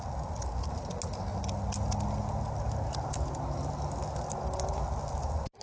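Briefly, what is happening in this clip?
Wood fire crackling and popping in a fire pit, sharp irregular snaps over a low steady rumble.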